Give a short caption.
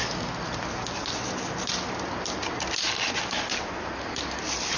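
Food preparation sounds: scattered sharp knocks and taps.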